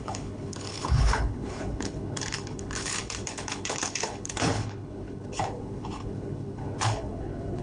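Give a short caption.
Clear plastic blister pack being pried open by hand: a run of crackles and crinkles of stiff plastic.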